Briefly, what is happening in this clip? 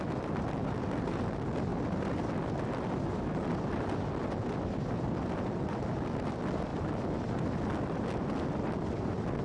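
Steady, loud rush of wind buffeting a microphone held outside a Jan Shatabdi Express passenger train running at speed, mixed with the train's running noise.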